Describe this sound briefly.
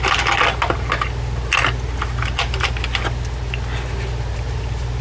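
Small metal screws and reel parts clicking and rattling in a plastic parts container as a hand sorts through it.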